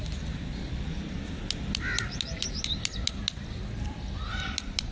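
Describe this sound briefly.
Lollipop wrappers crinkling and crackling as they are peeled off by hand, in several short spells of sharp crackles. Birds chirp a few times in the background over a low steady rumble.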